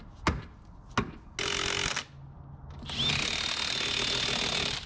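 A few sharp metal clicks, then a cordless impact driver running in two bursts, a short one and then one of about two seconds with a steady high whine, driving a nut on the sterndrive's mount.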